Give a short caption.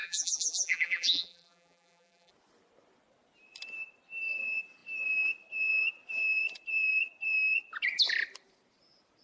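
Songbird singing in separate phrases: runs of repeated clear whistled notes and fast trills, with silent gaps between them.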